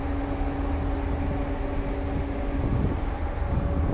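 Steady low rumble with a constant hum from the ferry's running shipboard machinery.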